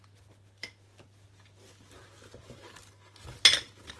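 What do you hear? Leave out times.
Small hard objects being handled and set down on a tabletop: scattered clicks and clinks.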